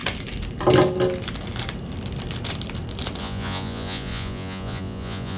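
A small cardboard mystery box and the wrapped pins inside being opened by hand: a dense run of small crinkles and tearing, with a louder burst near the end.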